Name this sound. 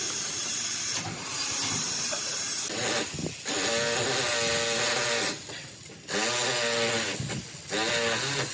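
trowel scraping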